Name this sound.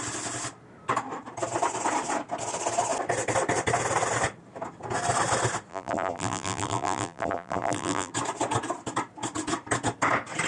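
wire brush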